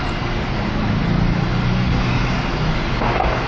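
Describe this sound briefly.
Steady distant road-traffic rumble with a low engine hum.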